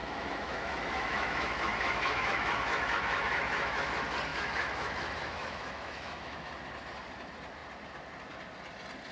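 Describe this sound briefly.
Alco diesel locomotive running under way as it hauls hopper cars slowly past, its engine mixed with the clicking of wheels over the rails.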